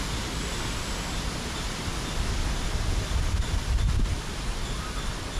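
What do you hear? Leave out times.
Steady wind noise in an open field.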